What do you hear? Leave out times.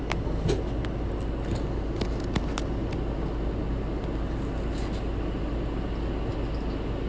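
An Isuzu Erga Mio city bus's diesel engine heard from inside the bus while it runs along.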